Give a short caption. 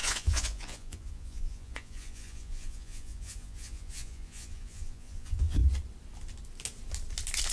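Baseball card pack wrappers being torn open and crinkled by hand, in two bursts of crackling.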